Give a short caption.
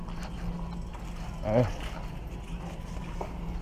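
A bicycle rolling along a smooth store floor, a steady low hum with a few sharp rattling clicks from the bike.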